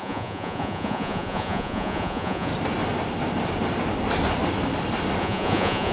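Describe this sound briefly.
Irish Rail 071 class EMD diesel locomotive hauling an empty ore train as it approaches.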